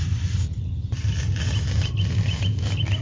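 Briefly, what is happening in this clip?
Curved metal blade scraping and chopping into wet mud and clay, with a steady low rumble underneath.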